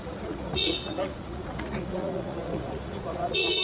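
Car horn honking twice over people's voices: a short toot about a second in, then a longer, louder one near the end.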